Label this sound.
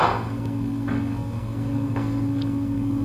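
whiteboard eraser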